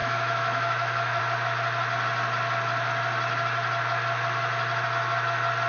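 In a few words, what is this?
lathe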